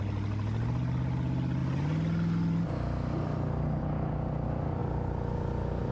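1977 Spectra jet boat's carbureted, naturally aspirated 454 big-block Chevy V8 pulling under throttle, its note climbing in steps over the first few seconds. About three seconds in it settles into a steady, rougher run at speed, mixed with water and wind noise.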